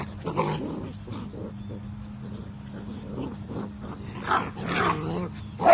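Two Labrador retriever mix puppies growling and yapping as they play-fight. The loudest sound is a short, sharp bark about five and a half seconds in.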